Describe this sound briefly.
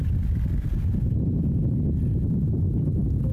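Wind buffeting the microphone outdoors.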